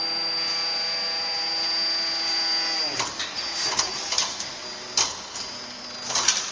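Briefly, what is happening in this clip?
Metal slugs clanking and rattling in the feed hopper and chute of an automatic gear cold-extrusion press line, with a feeder motor humming.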